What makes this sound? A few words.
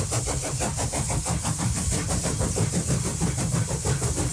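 steam locomotive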